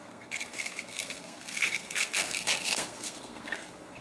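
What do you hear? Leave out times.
Leatherman Raptor rescue shears cutting through a faux-leather sample: a run of irregular, fairly quiet snips.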